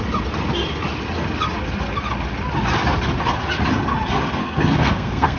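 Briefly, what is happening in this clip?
Truck engine running as a loaded small cargo truck rolls slowly across a ferry pontoon's steel ramp.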